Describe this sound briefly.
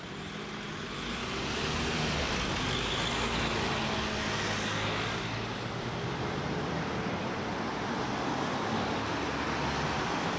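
City street traffic as picked up by a Deity V-Mic D3 on-camera microphone: a steady wash of cars driving past.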